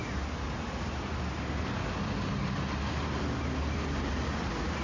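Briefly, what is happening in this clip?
Street traffic.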